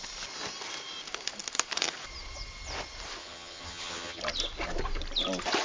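A few sharp clicks and rustles about one and a half seconds in, then a pen of pigs and chickens at feeding time: grunts, squeals and short chirps, loudest over the last second and a half.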